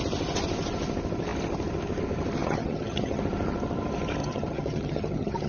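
Steady engine hum, with a brief sharp knock right at the start.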